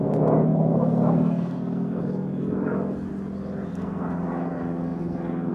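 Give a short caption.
A Noorduyn Harvard IIB's Pratt & Whitney R-1340 Wasp radial engine and propeller in flight during an aerobatic display.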